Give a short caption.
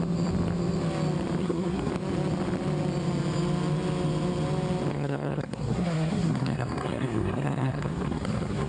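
Electric motors and propellers of a radio-controlled aircraft heard from on board, a steady loud hum with wind on the microphone.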